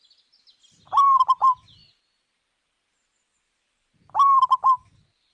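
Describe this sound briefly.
Zebra dove (perkutut) singing.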